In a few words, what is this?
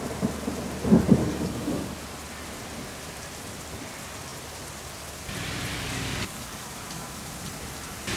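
thunderstorm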